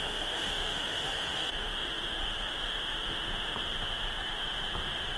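Frog chorus trilling steadily in the distance, heard as a continuous high-pitched hum over faint background hiss.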